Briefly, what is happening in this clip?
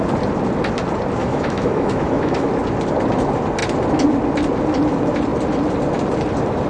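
Log fire burning in a fireplace.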